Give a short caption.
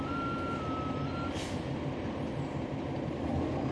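Inside a NABI 40-SFW transit bus.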